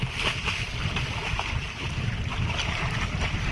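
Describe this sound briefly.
Water splashing and lapping around a paddle, with wind rumbling steadily on the microphone.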